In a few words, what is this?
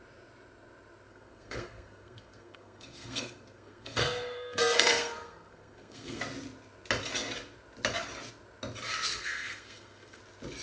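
fork in pan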